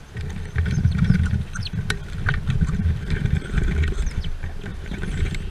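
Small songbirds at a seed feeder right by the microphone: irregular low knocks and scuffles of feet, wings and beaks on the plastic feeder, with many short high chirps.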